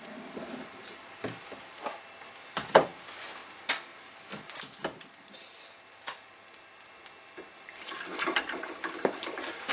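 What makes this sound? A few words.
oil quench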